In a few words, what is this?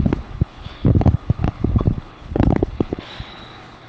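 microphone noise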